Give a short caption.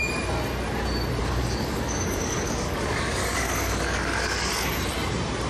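City street traffic: a steady low engine rumble from passing vehicles.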